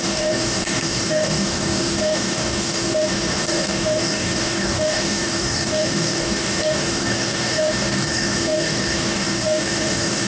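Operating-room patient monitor beeping steadily, about once a second, in time with the patient's pulse, over a steady electrical hum. One sharp click about half a second in.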